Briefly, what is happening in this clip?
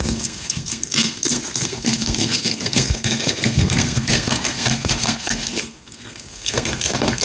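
A thin fillet knife cutting through a trout along its backbone on a plastic cutting board, making a scratchy, rasping run of fine clicks as the blade works through flesh and rib bones.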